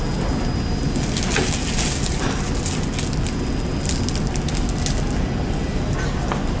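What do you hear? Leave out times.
Hot laminating machine (DSB-FM380) drawing a printed poster through its rollers.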